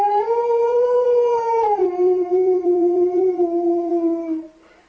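A husky-type dog's single long howl. The pitch rises a little, steps down about one and a half seconds in, then slides slowly lower until the howl stops near the end.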